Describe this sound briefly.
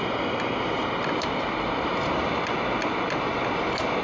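Steady static hiss from a tube radio's speaker, with scattered faint clicks and crackles and no station or voice coming through.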